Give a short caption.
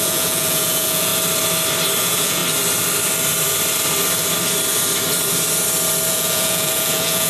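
Crankshaft grinding machine's wheel grinding a main bearing journal of an Audi RS4 V6 crankshaft under a stream of coolant: a steady grinding hiss with a constant whine over it. The journal is being ground round to take out its runout.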